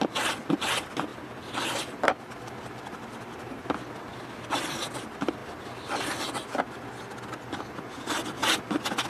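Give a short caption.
Hand tool working wood.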